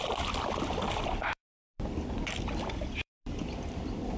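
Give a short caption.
Water splashing and sloshing against a kayak.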